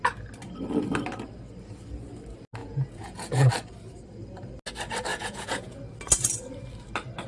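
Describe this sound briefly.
Hand-held hacksaw blade scraping and sawing at a white PVC pipe in short, irregular strokes, with a few sharp knocks from the pipe and fittings being handled.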